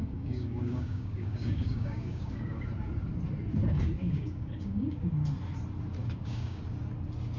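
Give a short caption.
Inside an Alexander Dennis Enviro400EV battery-electric double-decker bus moving slowly: a steady low hum with road noise, and faint, indistinct passenger voices.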